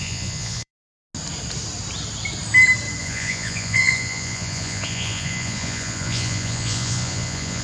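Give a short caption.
Outdoor ambience: a steady high insect drone over a low hum.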